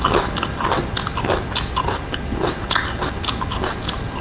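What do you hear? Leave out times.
Close-miked biting and chewing of crisp green papaya salad and raw vegetables.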